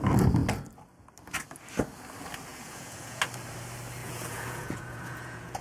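Sliding door of a wooden reptile enclosure scraping open in a short, loud rumble, followed by a few faint clicks and a faint low hum.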